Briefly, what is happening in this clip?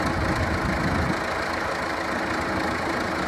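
1975 John Deere 450 crawler bulldozer's engine idling steadily.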